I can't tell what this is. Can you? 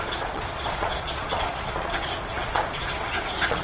Soundscapes > Urban
Rain Outside of Window and Gutter
Rain recorded just outside of window, with both heavy and drizzling rain. Also starts with rain pouring from gutter.